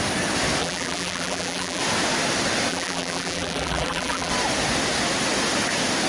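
Steady rush of river water flowing below a suspension bridge, with a few faint short whistles over it.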